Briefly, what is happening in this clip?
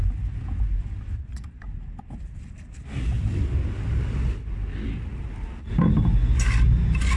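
Small metal clicks and scrapes as a hand tool turns screws back into an EGR valve on a workbench, over a steady low hum.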